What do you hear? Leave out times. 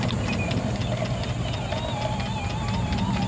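Stuart Williamson model steam engine running on live steam, with a rapid, even ticking from its eccentric rod on the eccentric sheave.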